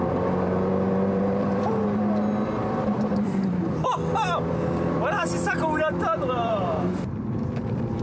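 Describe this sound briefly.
Renault Mégane 3 RS Trophy's 2.0-litre turbo four-cylinder engine heard from inside the cabin under hard driving. Its note climbs under acceleration and falls back several times, with voices talking and laughing over it.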